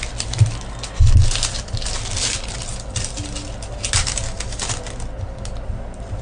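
Foil trading-card pack wrappers crinkling and tearing as packs are opened and the cards handled, in several rustling spells, with one loud low thump about a second in.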